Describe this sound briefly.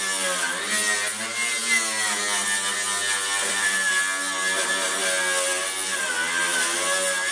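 Electric angle grinder with a wire brush running steadily while scrubbing rust off a flat steel sheet, its motor whine wavering slightly in pitch.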